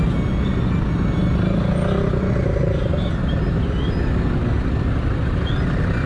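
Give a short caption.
TVS Apache 200 motorcycle's single-cylinder engine running at low speed in town traffic, heard from the bike itself along with steady road and traffic noise.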